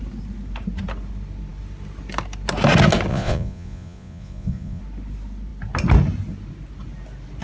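A refrigerator door pulled open, with a noisy rustle lasting under a second about three seconds in. A short sharp knock about six seconds in, as a door is shut. A low steady hum runs underneath.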